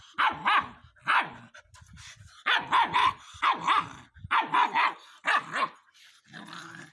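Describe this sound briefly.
Rottweiler puppy barking in quick runs of three or four high, sharp barks, again and again, with short pauses between runs.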